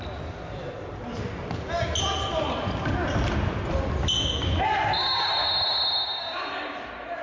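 Futsal match on a wooden hall floor: players shout, and the ball thuds on the boards. About four and a half seconds in comes one long, high referee's whistle blast after a challenge, the signal for a foul, with shorter high peeps a little before it.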